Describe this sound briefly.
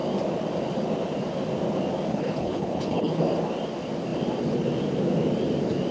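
Distant thunder rolling as a steady low rumble, with a faint high pulsing chirp in the background.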